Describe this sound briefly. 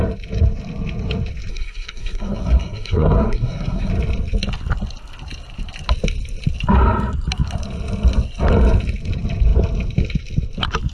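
Underwater sound picked up by a camera in its housing: a steady muffled wash of moving water.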